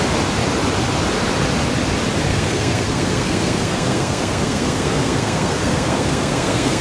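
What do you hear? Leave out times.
Waterfall.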